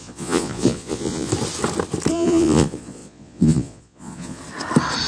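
Paper and packaging being handled and rustled as gift items are unwrapped, a run of short rustles and taps, with a brief drop-out to near silence about three seconds in.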